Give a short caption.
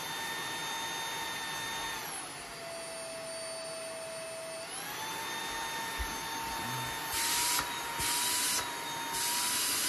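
MooSoo K17U cordless stick vacuum's 250-watt brushless motor spinning up with a rising whine and running at high power.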